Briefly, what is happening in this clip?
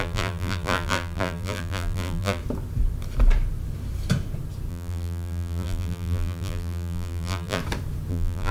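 Tarot cards being shuffled by hand: long runs of quick, light card clicks, with a few louder single taps as cards are put down on the table. A low steady hum runs underneath.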